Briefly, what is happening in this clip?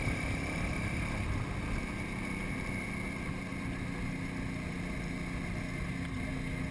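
KTM 950 Super Enduro's 950cc V-twin engine running under way on a gravel road, with wind noise on the microphone.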